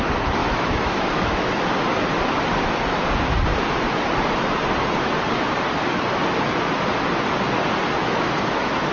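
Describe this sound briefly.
River rapids rushing over rocks: a steady, even hiss of white water.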